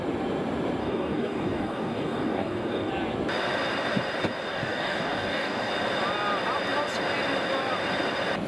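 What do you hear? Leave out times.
Steady cabin noise inside a Boeing E-3 Sentry in flight: engine and airflow rumble mixed with equipment hum.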